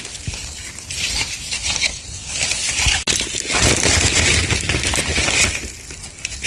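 Crinkling and rustling with many small crackles and snaps: handling noise while wild mushrooms are picked. A sharp click comes a little over two and a half seconds in.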